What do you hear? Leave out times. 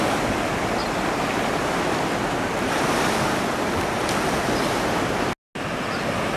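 Ocean surf breaking and washing up onto a sandy beach, a steady rushing wash that swells and falls with the waves.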